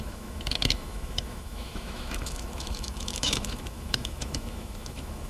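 Scattered light clicks and taps of steel parts being handled, with a few denser clusters: stuffing box wiper segments being fitted into place and a locking C-clamp set on them.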